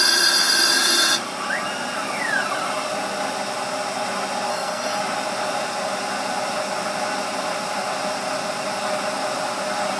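Star SR-16 CNC Swiss-type lathe running a demonstration cycle. A loud, high hissing whine with several steady tones cuts off suddenly about a second in. Two brief whistles rise and fall just after, and then the machine runs on with a quieter, steady hum.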